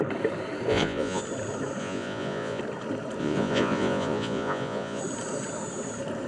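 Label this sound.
scuba regulator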